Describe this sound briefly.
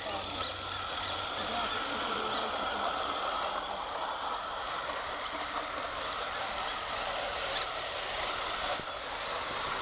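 Small 16mm-scale live-steam garden-railway locomotive running with a loaded goods train: a steady hiss with small clicks here and there.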